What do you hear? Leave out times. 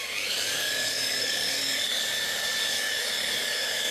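Electric rotary polisher with a lambswool bonnet running on a fibreglass hull, buffing sanded gel coat with cutting polish; its motor whine rises and falls in pitch as the pad is pressed on and eased off.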